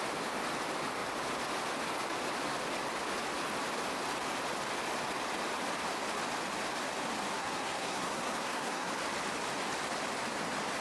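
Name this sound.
river rapids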